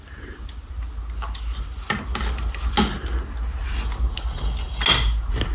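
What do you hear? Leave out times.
Handling noise from an opened Nixie clock's metal chassis and wiring being turned over in the hands: scattered small clicks, taps and rubbing.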